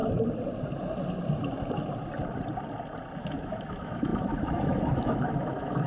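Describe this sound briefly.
Scuba divers' exhaled bubbles rushing and gurgling, recorded underwater as a continuous muffled wash.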